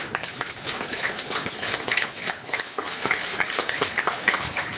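Audience clapping: light, scattered applause with the separate claps easy to pick out.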